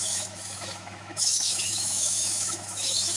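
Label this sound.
wood lathe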